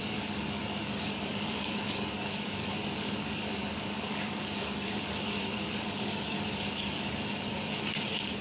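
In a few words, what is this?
plastic sachet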